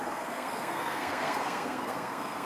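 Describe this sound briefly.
Road traffic.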